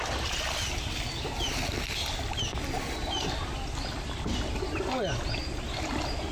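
Muddy pond water sloshing and trickling quietly as a man wades and gropes for fish with his hands under the surface, with one sharp click about four and a half seconds in.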